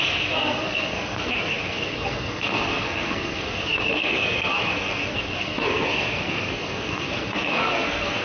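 Tennis balls being struck and bouncing in an indoor tennis hall: sharp pops every second or two, each with a short echo off the hall. Brief players' calls and voices sound between the pops, over a steady high hum.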